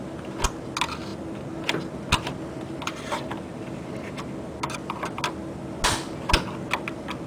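Irregular clicks and taps of a flathead screwdriver and the plastic slider parts of a BMW panoramic sunroof mechanism as the rear glass panel mechanism is pried sideways out of its track, with one louder click about five and a half seconds in.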